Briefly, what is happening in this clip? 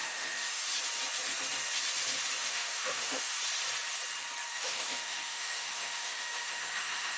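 Steady whir of an electric blower motor with a thin high whine, at an even level throughout, and a few faint clicks.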